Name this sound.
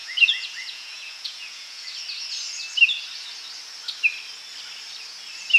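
birds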